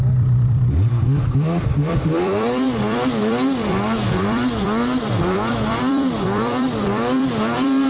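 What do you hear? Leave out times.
A mountain snowmobile's two-stroke engine idles.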